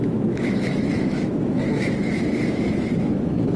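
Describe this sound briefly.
Spinning reel being cranked to reel in a hooked fish, its gears whirring in several short spells, over a steady low rumble.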